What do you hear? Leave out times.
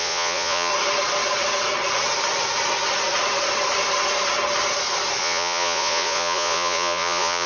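Spray gun spraying onto glass: a steady, loud hiss of spray over the even hum of the sprayer unit feeding the hose.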